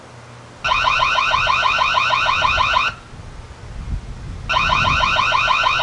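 Reolink Lumus spotlight camera's built-in siren sounding through its small speaker: two bursts of a rapidly pulsing alarm tone, about nine pulses a second, each burst a little over two seconds long with a short pause between.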